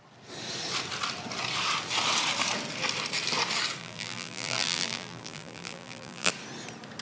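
Dry moss and fake grass fibres being pulled and ripped apart by hand, a steady crackling rustle with one sharp click near the end.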